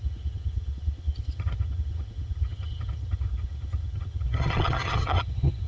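Handling noise on a handheld action camera's microphone: a low, fluttering rumble, then a loud scraping rustle lasting about a second, about four and a half seconds in.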